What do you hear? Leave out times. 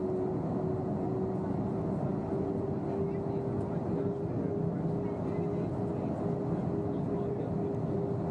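Jet airliner cabin noise at a window seat during the descent: a steady engine roar with a constant droning tone from the engines.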